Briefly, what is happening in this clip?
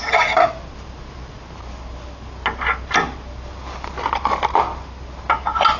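Metal clinks and knocks as a steel pen mandrel is taken out of a wood lathe's headstock and pen-press fittings are set in place, in two irregular clusters of light strikes.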